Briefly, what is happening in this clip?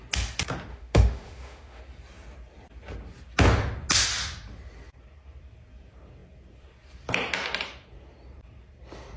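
Wet clay slammed and pressed down onto a tabletop while it is being wedged: heavy dull thuds at irregular intervals, a dozen or so, several coming in quick runs of two or three.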